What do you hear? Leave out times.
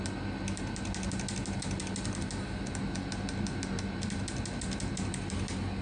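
Bare Gateron Milky Yellow linear keyboard switches in a Keychron K6, one lubed with Krytox 205G0 and one unlubed, pressed repeatedly by two fingers.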